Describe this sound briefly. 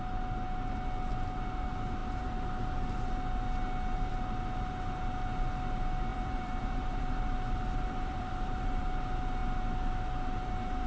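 Car cabin noise while climbing a steep gravel forest road: a steady low rumble from the engine and tyres, with a thin, steady high-pitched tone throughout.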